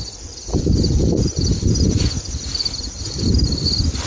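Crickets chirping, a faint high rapid pulsing that runs on steadily, with irregular low gusts of wind buffeting the microphone.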